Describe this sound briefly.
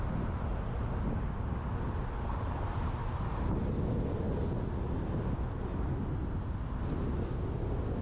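Car driving on city streets: steady road and traffic noise with a low engine hum.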